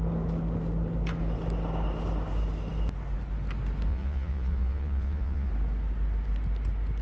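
Car engine sound on a snowy street: a low steady rumble with an engine hum that changes abruptly at a cut a little before the middle. After that a car drives slowly on the snow-covered road.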